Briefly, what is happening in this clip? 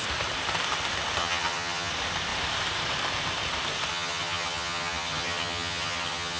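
00 gauge model trains running on the layout: an even rushing of small wheels on track and motors.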